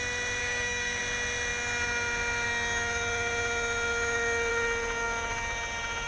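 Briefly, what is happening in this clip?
450-size RC helicopter in an EC-135 scale body spooling up.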